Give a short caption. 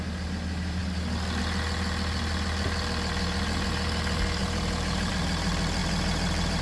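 2009 Cummins ISB 6.7 inline-six turbodiesel idling steadily.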